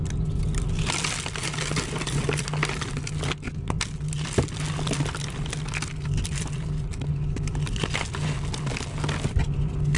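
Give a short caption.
Hands crushing and crumbling reformed gym chalk blocks into powder.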